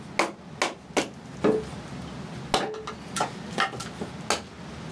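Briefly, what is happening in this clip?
A carving axe chopping into wood on a log chopping block.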